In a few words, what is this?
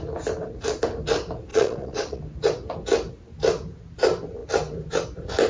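scissors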